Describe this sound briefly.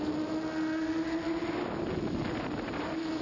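Walkera Runner 250 quadcopter's four electric motors and propellers whining, heard from its onboard GoPro: a loud, steady hum whose pitch dips and rises as the throttle changes.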